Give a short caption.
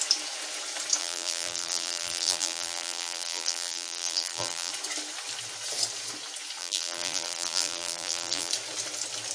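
Cornflour-coated fish pieces deep-frying in hot oil in a kadai: a steady sizzle peppered with small crackles and pops, swelling louder for a moment a few times.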